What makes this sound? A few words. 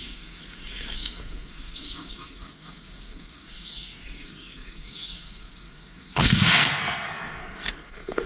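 gunshot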